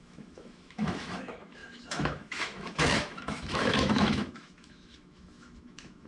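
A cardboard box holding plastic fog-light housings is set down on a concrete floor and handled. It makes a string of knocks and rustles over about three and a half seconds, loudest in the middle.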